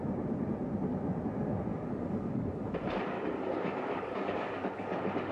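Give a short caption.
A train running on rails, a continuous rumble with the clickety-clack of wheels over the track.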